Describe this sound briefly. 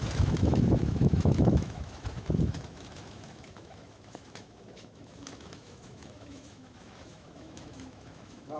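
A large flock of domestic pigeons cooing steadily in a loft.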